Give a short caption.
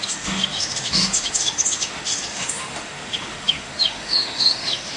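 Weaver birds chirping and chattering.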